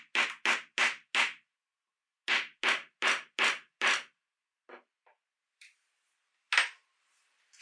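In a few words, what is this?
hammer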